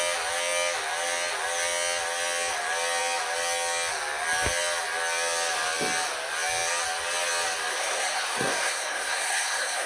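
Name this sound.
pet clippers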